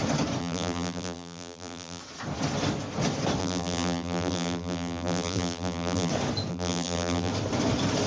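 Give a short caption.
Indistinct chatter of many overlapping voices in a crowded shop.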